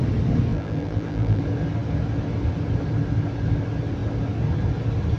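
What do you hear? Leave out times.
Scania coach running on the road, heard from inside the cabin.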